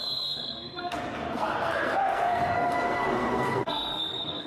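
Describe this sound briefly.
Basketball game play: a basketball dribbling and bouncing on the hardwood court in quick, repeated thuds, with players' and spectators' voices calling out, echoing in the gymnasium.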